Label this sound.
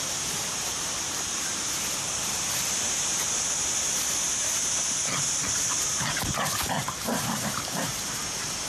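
dog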